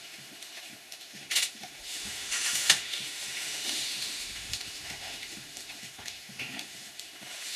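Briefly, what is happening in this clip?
Pride of lions lapping water.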